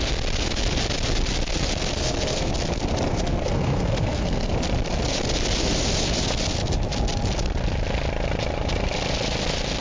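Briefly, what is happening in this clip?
Go-kart engine running at racing speed on track, mixed with heavy wind noise on the onboard camera's microphone, at a steady level.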